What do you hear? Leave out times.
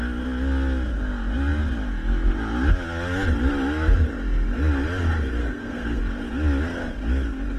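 SmartCarb-equipped KTM dirt bike engine revving up and down again and again under load while climbing a steep, rocky trail, with the clatter and scrape of the bike over rocks.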